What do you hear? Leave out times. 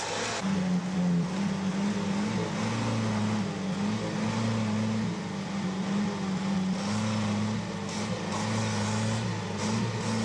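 UAZ-469 off-roader's engine revving up and down under load, straining to pull the vehicle out of deep mud it is stuck in.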